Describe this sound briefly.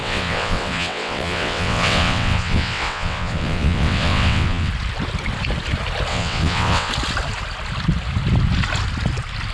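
Wind buffeting the microphone in gusts over small waves lapping at a stony lake shore, with a few brief splashes in the shallows where carp on a rope stringer are being handled.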